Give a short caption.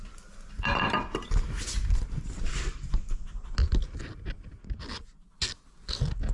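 Chihuahua chewing and crunching cooked chicken off a china plate: irregular wet crunches, bites and clicks.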